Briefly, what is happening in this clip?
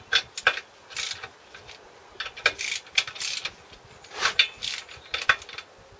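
Ratchet clicking and metal clinking in irregular quick clusters as the bolts of a clutch pressure plate are run in onto the flywheel.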